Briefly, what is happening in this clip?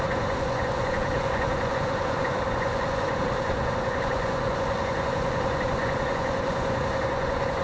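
Steady engine and road noise inside a vehicle cruising on a highway, with a constant droning hum.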